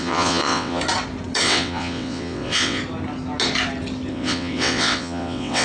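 Tableware clinking during a meal: spoons and forks knocking against plates, bowls and a glass serving dish in irregular sharp clicks, about ten of them, over a faint steady hum.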